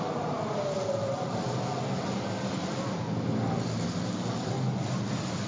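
Engines of several demolition derby cars running and revving together in a dense, steady mix as the cars push and ram each other on a dirt track.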